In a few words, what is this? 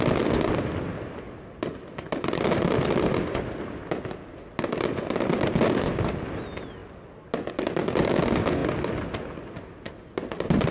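fireworks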